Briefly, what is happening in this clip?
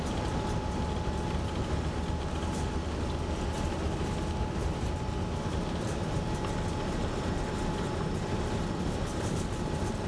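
Cabin noise inside an Airbus A380 taxiing on its Engine Alliance GP7200 turbofans.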